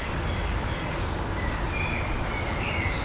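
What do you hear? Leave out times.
Small songbirds chirping with many short, high calls.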